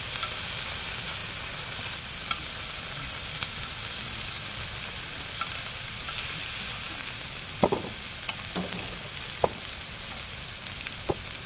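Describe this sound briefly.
Korean beef intestines (gopchang and daechang), offal and mushrooms sizzling steadily in their fat on a round griddle plate.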